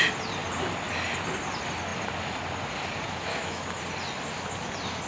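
Steady hiss of outdoor background noise with faint, high, short bird chirps every second or so.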